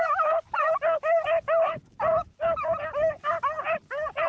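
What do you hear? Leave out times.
Several beagles baying on a rabbit's trail: rapid, repeated hound voices that overlap, with only brief pauses as the dogs give tongue while running the line.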